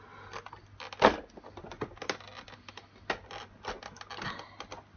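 Plastic clips and panels of an electric cool box lid clicking and snapping as the white inner shell is forced away from the blue outer shell by hand. Irregular sharp snaps, the loudest about a second in.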